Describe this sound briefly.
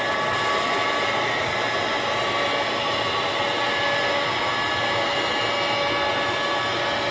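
Router spindle on a small 3040 CNC machine running at high speed while milling birch plywood: a steady high whine over dense rushing noise. It begins and ends abruptly.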